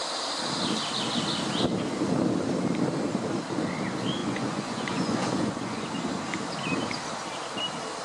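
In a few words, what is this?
bird calls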